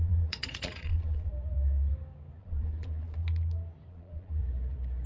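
Small sharp clicks and taps as electrical wires and hand tools are handled: a quick cluster about half a second in, a few more around two and a half seconds in, and a louder single click near the end, over an uneven low rumble.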